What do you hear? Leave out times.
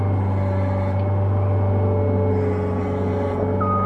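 Loader tractor's diesel engine running steadily as it drives.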